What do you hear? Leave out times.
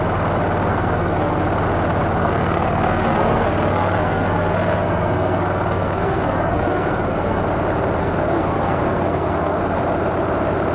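Motorcycle engine running at a steady cruising speed, with steady wind noise over the microphone.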